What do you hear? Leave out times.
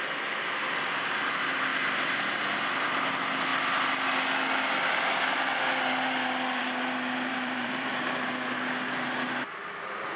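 Farm tractors driving past on a road, diesel engine running with tyre noise and swelling as each one comes close, in a few separate shots cut together.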